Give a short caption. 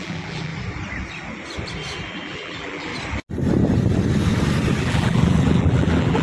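Steady rushing vehicle and wind noise recorded on the move, with no clear tones.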